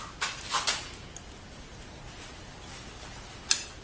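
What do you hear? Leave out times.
Hand tools working in the bandsaw motor's metal terminal box with leather-gloved hands.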